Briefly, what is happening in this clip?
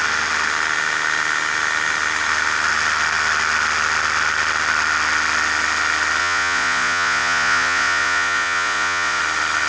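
Challenger II ultralight's pusher engine and propeller running at high power through a ski takeoff and climb-out, with steady wind rush.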